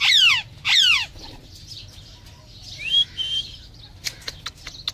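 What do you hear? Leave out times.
Rose-ringed parakeets giving harsh, screeching calls that sweep downward in pitch.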